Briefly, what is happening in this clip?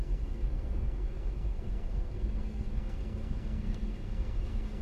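Dodge Power Wagon pickup truck driving slowly down a snowy, rocky trail: a steady low engine rumble with tyre and road noise, picked up outside the cab at the side mirror.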